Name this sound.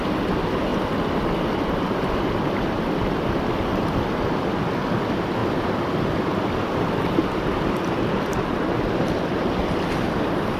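rapids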